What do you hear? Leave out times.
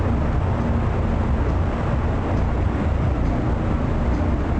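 Steady low rumble and noise aboard a moving ship, heard from its deck, with no breaks or separate events.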